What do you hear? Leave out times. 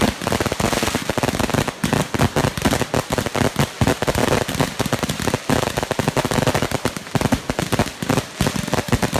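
Ground-lit fireworks firing continuously: a dense stream of rapid crackling and popping.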